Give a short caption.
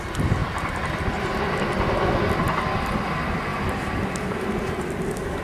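SNCB AM08 electric multiple unit passing along the line, a steady rush with a faint electric whine that swells mid-way and eases off. Wind buffets the microphone throughout.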